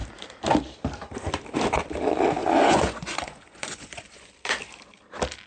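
Cardboard box opened by hand: flaps pulled apart and cardboard scraping and rustling, with scattered knocks and a longer rustle in the middle as the box comes open.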